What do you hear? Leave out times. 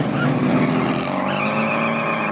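Engines of pre-war vintage racing cars passing one after another, each rising in pitch as it accelerates away, over the hum of more cars running.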